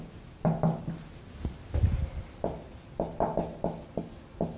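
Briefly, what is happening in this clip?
Marker pen writing on a whiteboard: a long run of short squeaky strokes and taps as a line of text is written out.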